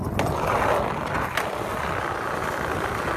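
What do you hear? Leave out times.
Skateboard wheels rolling on concrete, a steady rumble.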